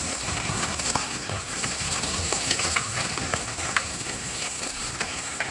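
A steady crackling hiss with many small scattered clicks and a few brief ticks.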